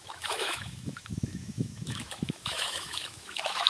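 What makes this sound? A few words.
water splashing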